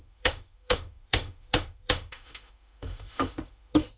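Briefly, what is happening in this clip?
Hammer striking a wooden board to knock out the thin waste slivers between closely spaced saw kerfs.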